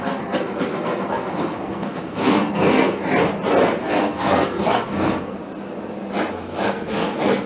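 Handheld gas torch hissing with its flame, played over a wet acrylic paint pour to bring up cells. The rasping noise comes in quick, uneven surges.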